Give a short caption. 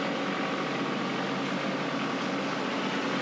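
Compact tractor engine running steadily while its front loader sets a round hay bale into a ring feeder.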